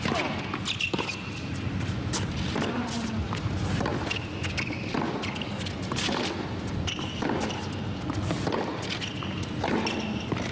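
Tennis rally: a serve, then racquet strings striking the ball back and forth about once a second, with short sneaker squeaks on the hard court between shots.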